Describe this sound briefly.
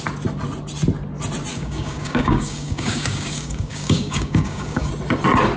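Scissors snipping and handling a sheet of construction paper on a table: scattered sharp clicks, rustles and knocks.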